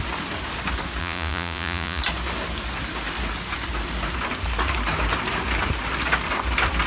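Chicken pieces sizzling and crackling in a hot wok over a wood fire, with a sharp click about two seconds in.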